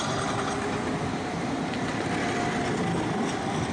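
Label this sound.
tram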